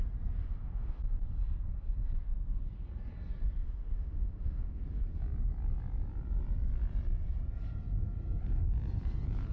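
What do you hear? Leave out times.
Turbine-powered scale model Aérospatiale Gazelle helicopter (Jakadofsky Pro 6000 turbine) in flight.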